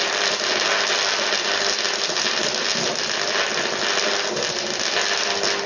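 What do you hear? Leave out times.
Crackling, buzzing arc of an AC stick welder, a homemade microwave-oven-transformer machine, as a rod is welded onto steel plate.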